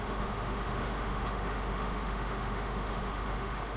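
Film projector running: a steady mechanical whirr over a low hum, with a few faint clicks.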